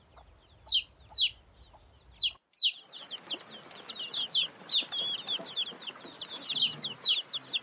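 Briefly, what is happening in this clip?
Domestic chicks peeping.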